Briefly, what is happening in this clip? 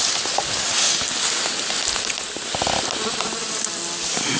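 Insects buzzing steadily in a summer meadow, with scattered small clicks and rustles throughout.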